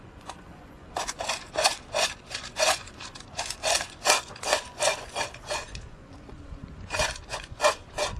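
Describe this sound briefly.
A large black dog wolfing down dry kibble from a white enamel food bowl.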